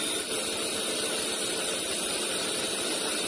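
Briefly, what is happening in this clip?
Large horizontal band sawmill running steadily, its blade sawing through a big log, with a steady high whine over the machine noise.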